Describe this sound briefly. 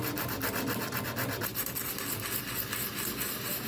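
Sandpaper rubbed by hand over the steel face of a hammer head, in rapid back-and-forth strokes.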